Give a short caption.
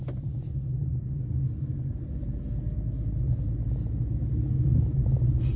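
Road noise inside a moving car.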